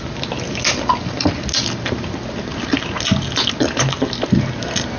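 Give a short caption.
Wet mouth sounds of two people eating saucy chicken feet adobo by hand: lip smacks and chewing, a string of short clicks at irregular intervals.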